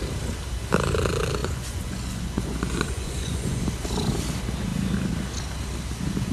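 Domestic cat purring steadily while being stroked, with a short louder noise about a second in.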